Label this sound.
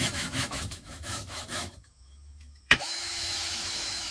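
hammer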